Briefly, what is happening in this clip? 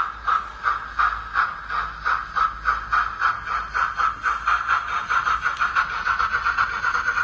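Steam-locomotive exhaust chuffs from the sound decoder of a Hornby OO gauge streamlined W1 model, played through its small on-board speaker.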